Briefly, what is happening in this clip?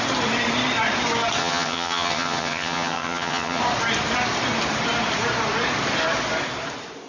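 Several people talking in the background over a steady low hum, in live outdoor sound.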